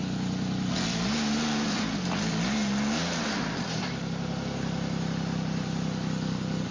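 Arctic Cat Bearcat 660 snowmobile's four-stroke three-cylinder engine running steadily. It is revved up and back down twice, starting about one and a half seconds in, then settles again.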